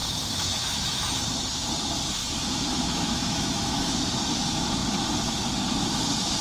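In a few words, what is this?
insects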